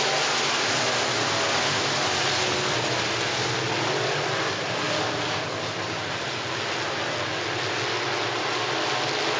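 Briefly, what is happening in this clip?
A pack of IMCA Sport Mod dirt-track race cars with V8 engines running hard around the oval on a green-flag restart.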